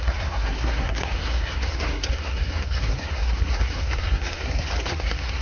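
Steady low hum with a faint background hiss and a few faint ticks: room noise picked up by the microphone.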